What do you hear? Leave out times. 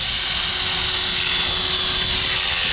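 Walkera V450D03 electric RC helicopter in flight: a steady whine from its motor and rotor that drifts slowly in pitch as it moves about, over a low rumble.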